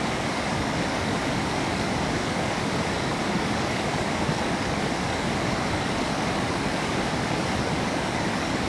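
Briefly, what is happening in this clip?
River in flood, muddy brown water rushing past in a steady, loud roar of fast-moving water.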